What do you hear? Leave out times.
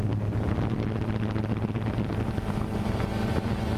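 DJI Phantom 2 quadcopter's electric motors and propellers in flight, a loud steady buzzing whine picked up by the onboard GoPro, its pitch shifting slightly now and then as the motors change speed.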